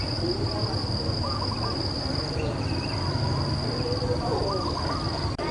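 An insect trilling: one steady, high-pitched trill, with a brief dropout near the end.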